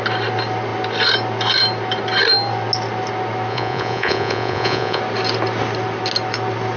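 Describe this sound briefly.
Long hex key working the screws of an aluminium CNC spindle mount, with a few short metallic clicks and rubs as the mount is freed and lifted off. A steady low hum runs underneath.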